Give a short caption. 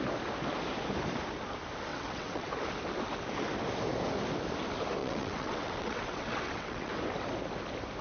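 Shoreline ambience: a steady rush of wind on the microphone with small waves lapping irregularly against a stone seawall.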